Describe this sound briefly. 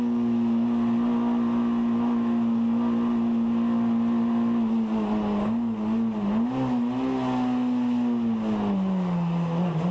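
VW Scirocco Mk2 16v race car's four-cylinder engine heard from inside the cabin, held at high revs on a racing lap.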